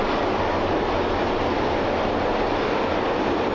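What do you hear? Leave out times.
RS-25 liquid-hydrogen and liquid-oxygen rocket engine firing on a test stand during a hot-fire test: a continuous, even rushing noise with a deep low rumble, holding at the same level throughout.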